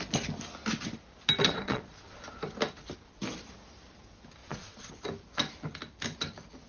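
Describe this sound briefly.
Metal jig plate and small fixings being handled and fitted onto an anti-roll bar.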